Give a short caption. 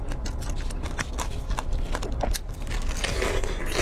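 Close-up crunching bites and chewing of crispy roast pork crackling skin: small crackles throughout.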